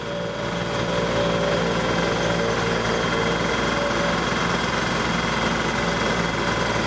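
Engine of construction machinery running steadily, with a rapid, even throb.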